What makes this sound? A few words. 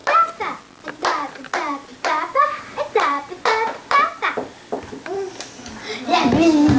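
hand clapping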